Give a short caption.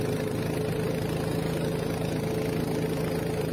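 A diesel tractor engine running steadily as the tractor drives through floodwater, its wheels churning up splashing water.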